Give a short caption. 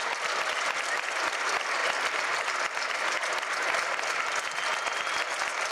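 Long, steady applause from a large crowd, many of them children, clapping their hands.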